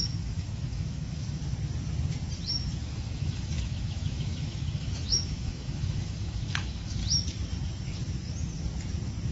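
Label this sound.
bird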